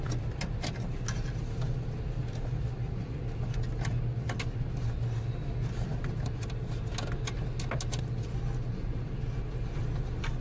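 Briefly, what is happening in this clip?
A steady low mechanical hum, with scattered light clicks and knocks.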